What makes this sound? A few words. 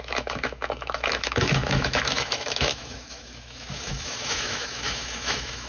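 plastic rustling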